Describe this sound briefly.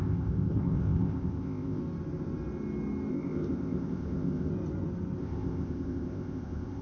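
Cat 568 log loader's diesel engine running steadily while the grapple works, with a few light knocks as pulp logs are set onto the truck.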